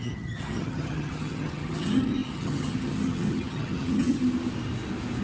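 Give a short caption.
Passenger train coach rolling slowly along a station platform, heard from the coach.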